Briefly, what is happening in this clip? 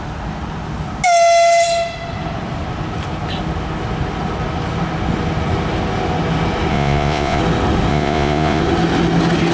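VL10U two-section electric locomotive pulling away with a freight train.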